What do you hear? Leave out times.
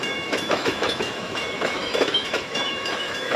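Puffing Billy's wooden passenger carriages rolling past over a level crossing, their wheels clicking irregularly over the rail joints. Steady ringing tones from the crossing's warning bell run underneath.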